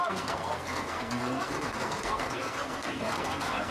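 A pigeon cooing, with players' shouts and a few sharp knocks in the background.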